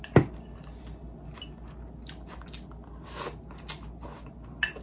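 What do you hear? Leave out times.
Close-miked eating sounds: a person slurping and chewing noodles, with chopsticks now and then clicking against a ceramic dipping bowl in short sharp taps.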